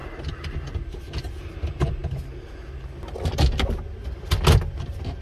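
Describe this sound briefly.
Plastic dash trim bezel of a Daihatsu Hijet mini-truck being handled and pressed back into the dash: a series of sharp plastic clicks and knocks as it is fitted, with a low rumble underneath.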